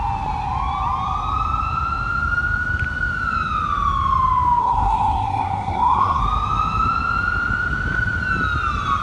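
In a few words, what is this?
fire engine siren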